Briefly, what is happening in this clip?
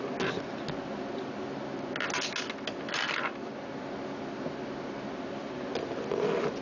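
Handling noise as a camera is moved and set down on a desk.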